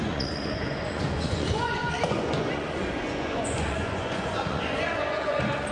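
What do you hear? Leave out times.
Live futsal play on a wooden court in a large, echoing sports hall: players calling out, the ball thudding off feet and the floor, and short high squeaks from shoes.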